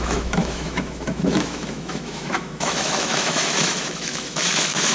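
A cardboard product box and its packaging being opened by hand: sharp clicks and snaps, then rustling of packing material starting about three seconds in.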